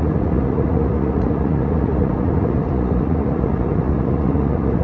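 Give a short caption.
Cabin noise of an Airbus A320neo with CFM LEAP-1A engines in descent, heard from a seat over the wing: a steady rush of airflow and engine noise with a steady low hum.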